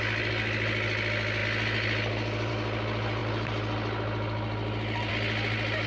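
A wooden boat's engine running steadily, a deep even hum, under a constant hiss of wind and water. There is a single sharp click about three and a half seconds in.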